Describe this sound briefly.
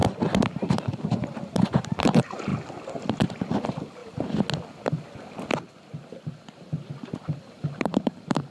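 Plastic kayaks on a river: water sloshing and gurgling against the hulls, broken by irregular sharp knocks and taps on the plastic.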